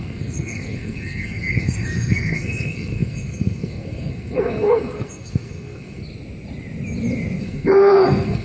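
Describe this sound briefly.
Birds chirping in the background over a low rumble.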